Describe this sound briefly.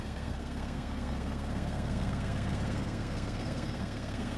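Bobcat S205 skid steer loader's diesel engine idling steadily.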